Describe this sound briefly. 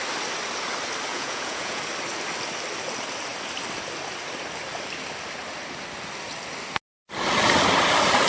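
Shallow rocky creek running and splashing over stones, a steady rush of water.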